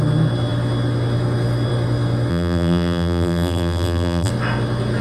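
Steady low electrical hum, with a few faint small clicks about three and a half and four and a half seconds in.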